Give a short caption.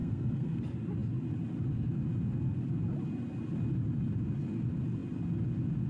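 Steady cabin noise inside a jet airliner during the climb: an even, low roar of engines and airflow through the fuselage, without change.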